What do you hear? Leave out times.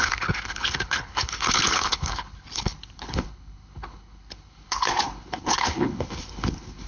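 Foil booster-pack wrapper crinkling and rustling in the hands as it is pulled out of a small metal tin.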